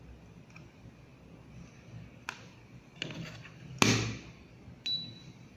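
Plastic clicks and snaps from a DVP-740 fibre fusion splicer as its fibre clamps and hinged cover are closed: four separate clicks, the loudest about three and a half seconds in. The last click, near the end, is followed by a brief high beep.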